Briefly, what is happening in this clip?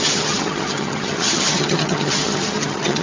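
Cleaver tapping and scraping on a plastic cutting board as a fish is filleted: scattered light knocks and clicks.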